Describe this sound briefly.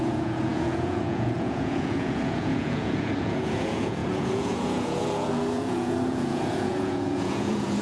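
Several dirt-track stock car engines running at once, their pitches rising and falling as the cars go around the oval.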